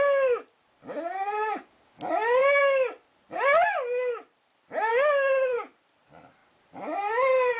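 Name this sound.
dog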